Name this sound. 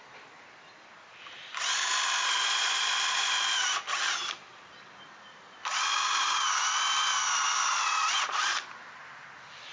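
power drill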